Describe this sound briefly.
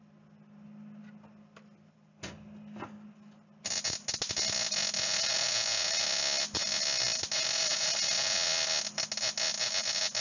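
Electric arc welding on the sheet-metal floor of a truck cab.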